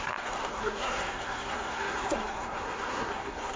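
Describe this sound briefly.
Long-handled wash brush scrubbing soapy truck bodywork: a steady scrubbing hiss.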